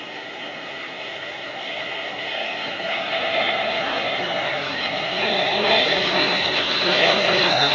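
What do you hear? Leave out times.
A Boeing 777-300ER's GE90-115B turbofans as the airliner comes in on final approach.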